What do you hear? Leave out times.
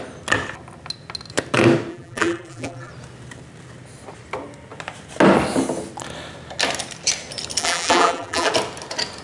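Irregular metallic clanks and clicks as a spot welder, locking clamps and a sheet-steel tray are handled on a steel fixture table, opening with a short sharp crack as a spot weld fires with sparks.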